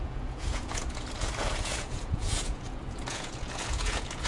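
Rustling and crinkling of a non-woven carry bag and paper-wrapped packets being handled, in irregular bursts.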